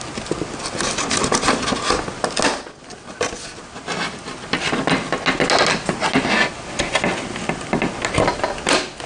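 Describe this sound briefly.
Scattered plastic clicks and scratchy scraping as an LCD panel is pried and lifted out of a clock's plastic case, pulling loose from adhesive foam pads.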